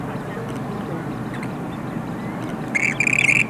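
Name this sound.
grebe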